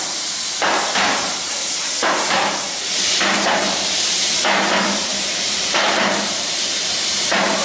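Heavy long-handled hammers striking the hot edge of a locomotive firebox tube plate, about one blow a second, as the plate is flanged by hand. A steady hiss from the gas torch heating the plate runs underneath.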